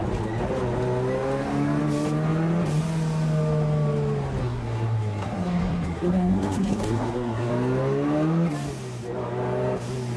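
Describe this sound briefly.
Ford Sierra RS Cosworth rally car's turbocharged four-cylinder engine heard from inside the cabin at racing speed, its revs climbing and dropping again and again through the gears. A few short, sharp bursts of noise come in between.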